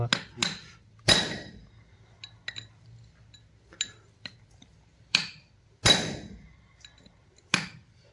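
Hammer striking a steel chisel held against the end of a combine cutter motor's splined gear shaft: about ten irregular metallic blows, each with a short ring.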